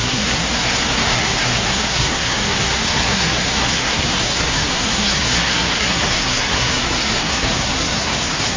金龍湖, Dawu Township - At the lake
At the lake, traffic sound, The weather is very hot, The sound of the wind and leaves
Zoom H2n MS +XY